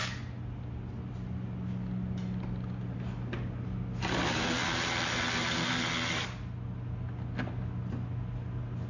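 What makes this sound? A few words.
power drill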